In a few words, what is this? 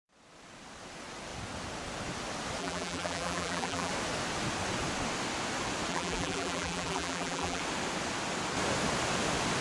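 river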